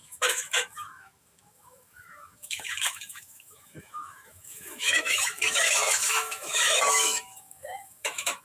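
Metal cooking pots and utensils clanking and clattering as they are handled and set down. There are a few separate clinks first, then a denser run of ringing metal clatter from about five to seven seconds in.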